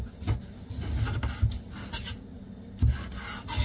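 Chef's knife scraping and knocking on a wooden cutting board as it cuts through a soft, overcooked baked sweet potato, in several separate short strokes, the firmest about three seconds in.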